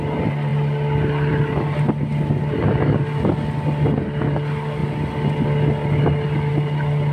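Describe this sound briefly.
Motorboat engine running at a steady, unchanging pitch, with water rushing past the hull and wind on the microphone.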